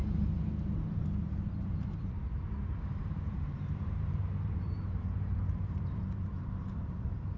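A steady low engine hum, with faint crackling of a corn husk being peeled off a tamale.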